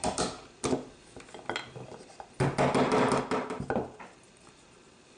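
Small steel parts of a pistol's hammer and sear assembly clicking and knocking against each other and a wooden bench block as the sear pin is worked in, chasing out an alignment drift. About two and a half seconds in comes a louder, denser clatter lasting over a second, then it stops.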